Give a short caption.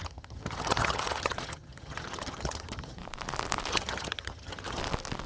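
Hands rubbing and scratching a fluffy fleece fabric close to the microphone.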